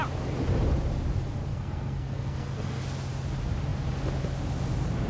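Storm seas breaking over a crab boat's deck: a steady rush of seawater and spray with wind, over a low steady hum. A short shout comes at the very start.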